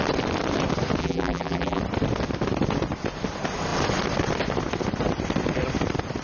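Gusty wind buffeting the microphone, crackling irregularly and easing off toward the end.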